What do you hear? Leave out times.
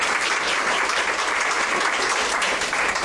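Audience applauding.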